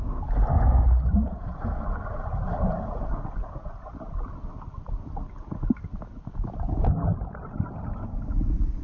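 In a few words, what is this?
underwater water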